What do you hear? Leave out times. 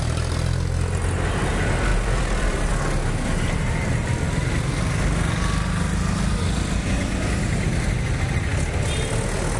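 Motor vehicle engines running amid road traffic: a steady, loud low rumble.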